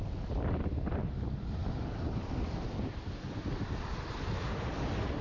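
Waves breaking and washing over the boulders of a rock jetty, under steady wind rumble buffeting the microphone.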